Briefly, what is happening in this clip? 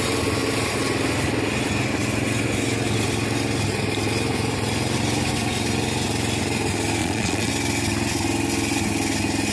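A motor vehicle's engine running steadily.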